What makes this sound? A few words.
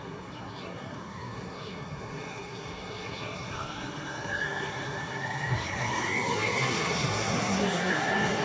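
streetcar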